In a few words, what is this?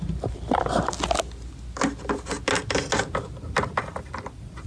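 toy figurine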